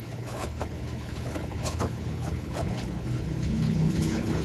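Puppy chewing and biting at the edge of a cardboard box, making scattered crisp clicks and crunches. A low engine hum grows louder over the last second or so.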